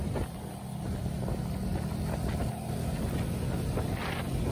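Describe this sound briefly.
Motorcycle engine running steadily while riding at road speed, its pitch shifting with the throttle.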